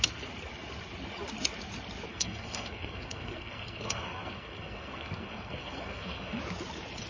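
A handful of small, sharp metal clicks as a steel body-grip beaver trap and its chain are handled while being set, mostly in the first half, over a faint steady hiss.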